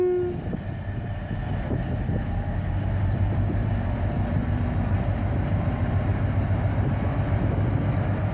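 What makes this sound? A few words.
diesel locomotive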